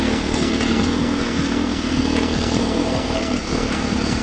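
KTM 530 EXC enduro motorcycle's single-cylinder engine running steadily under way, with many short knocks and rattles throughout.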